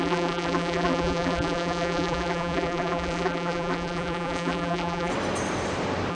frankfurt, entrance to kunsthalle
reverberation, noise to silence
Frankfurt, Germany, 1 September 2011